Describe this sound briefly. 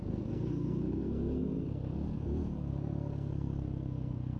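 Mutt motorcycle's single-cylinder four-stroke engine ridden on a dirt trail, its revs rising and falling repeatedly as the throttle opens and closes, with rattling from the bike over the rough ground.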